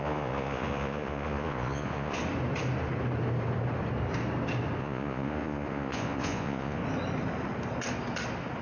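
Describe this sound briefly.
Bicycle rolling along a paved bridge deck.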